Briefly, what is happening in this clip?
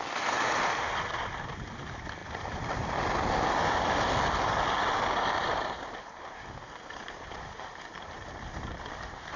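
Skis hissing and scraping over packed snow, with wind rushing across the microphone.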